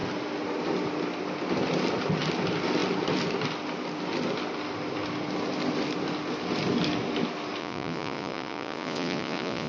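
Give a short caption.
Upright vacuum cleaner running with its brushroll engaged, picking up shredded paper from a hard floor. A steady motor hum runs under a constant patter of paper scraps rattling through the nozzle into the dust bin.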